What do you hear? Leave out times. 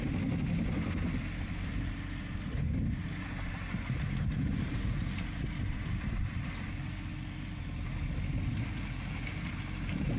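Truxor amphibious reed cutter's engine running as its tracks paddle it through the canal water with a low, steady drone.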